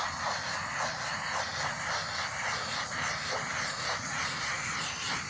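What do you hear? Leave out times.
Small handheld butane torch hissing steadily as its flame is passed over wet poured acrylic paint, with faint ticks every so often.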